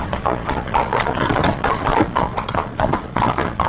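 Horse's hooves clip-clopping on a street in a quick, irregular run of knocks, several a second.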